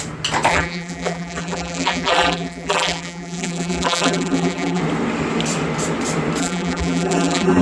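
A few sharp clicks and knocks as a hotel room door's lever handle and latch are worked and the door is pulled open. After that comes a steady low hum, which gets louder near the end.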